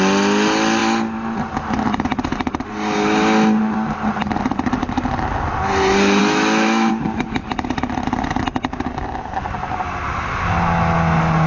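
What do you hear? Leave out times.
Exhaust note of a 360 bhp VW Golf R Mk6's turbocharged four-cylinder engine, heard at the tailpipes under way.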